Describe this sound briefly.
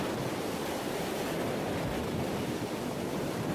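Pacific Ocean surf washing against a rocky outcrop.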